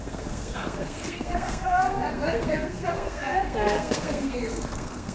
Dorpstraat, Zoetermeer
Shopping street, bicycles
Zoetermeer, The Netherlands